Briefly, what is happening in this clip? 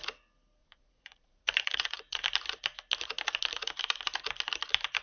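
Continuous typing on a Tecware Phantom 96 mechanical keyboard with Outemu Red linear switches: rapid keystroke clacks with a pronounced metallic ping.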